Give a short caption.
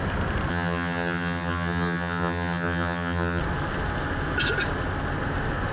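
Steady road and engine noise inside a moving car at highway speed.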